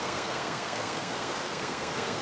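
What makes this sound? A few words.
waterfall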